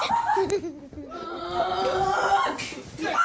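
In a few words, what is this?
laughter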